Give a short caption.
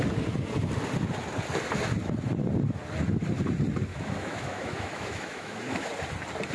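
Wind rushing over the microphone, rising and falling, with the sea washing around a moored fishing boat.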